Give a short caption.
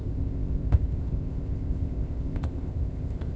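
Steady low rumble of road traffic on the move, with an empty car-carrier truck and motorcycles running close by.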